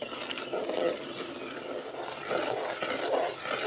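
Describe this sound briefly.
Semolina poured into boiling water in an aluminium pot and stirred in with a steel spoon: an uneven bubbling, churning noise as the mixture thickens, with the spoon now and then clicking against the pot.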